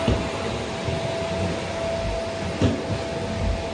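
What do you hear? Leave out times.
Upright vacuum cleaner running steadily, with a constant motor whine over the rush of suction, vacuuming a heavily soiled, debris-strewn carpet. A few short knocks and rattles break in.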